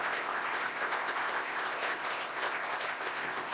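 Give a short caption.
Large audience giving a standing ovation.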